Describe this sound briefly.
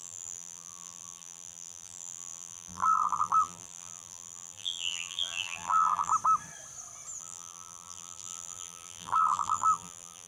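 Zebra dove (perkutut) cooing.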